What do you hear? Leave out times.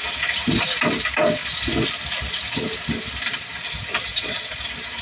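Sliced onions and ginger sizzling in hot oil in a pan.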